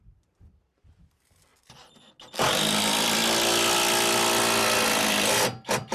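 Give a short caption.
Power drill driving a lag screw into wood.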